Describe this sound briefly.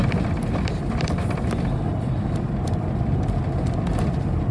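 City bus running along the street, heard from inside the cabin: a steady engine and road rumble with scattered rattles and knocks.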